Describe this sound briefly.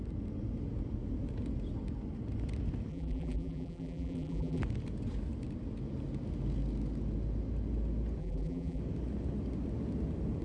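Car driving: a steady rumble of engine and road noise.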